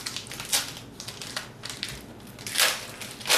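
Yu-Gi-Oh cards and foil booster-pack wrappers being handled: a handful of short crinkling, rustling bursts, the two loudest about two and a half seconds in.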